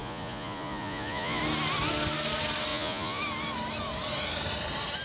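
Eachine E200 Pro Seahawk RC helicopter in flight: the buzzing whine of its battery-powered electric motor and rotor blades, wavering in pitch. It swells to its loudest about two seconds in, fades, and rises briefly again near the end.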